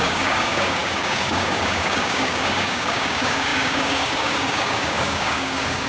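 Industrial shredder chewing up a plastic pallet: a loud, continuous crunching and clattering of plastic being torn apart by the cutter shafts over the machine's running drive.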